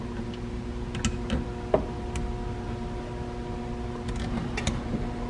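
Light clicks and taps of metal parts being handled as an oil pump and its bolts are fitted to a snowmobile engine case by hand, a few at a time, over a steady low hum.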